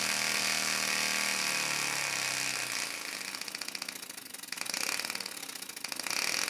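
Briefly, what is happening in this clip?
3D-printed two-cylinder opposed compressed-air piston engine running fast on both cylinders and turning a carbon-fibre propeller: a steady buzz of rapid exhaust pulses over a bright hiss of air.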